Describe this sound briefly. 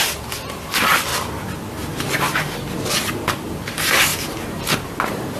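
Rustling and scuffing of a person moving on a foam exercise mat during a workout: irregular soft swishes with a few sharp taps.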